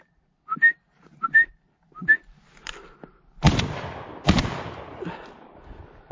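A series of short rising whistles, mostly in pairs, then two shotgun shots just under a second apart, fired at a thrush flying overhead that gets away.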